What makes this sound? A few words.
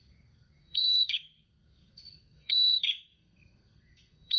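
songbird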